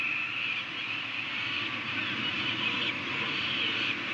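Peregrine falcon chicks giving continuous high begging cries while being fed, over a steady low background noise.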